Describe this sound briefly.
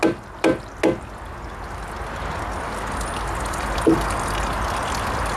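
A wooden plug being hammered into the outlet of a plastic water tank with a hatchet.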